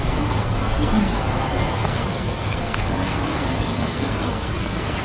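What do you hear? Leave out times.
Outdoor ambience: a steady background of faint, indistinct voices over a low hum.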